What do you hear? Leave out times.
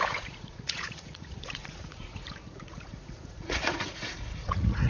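Hands digging and groping through wet, soft paddy mud.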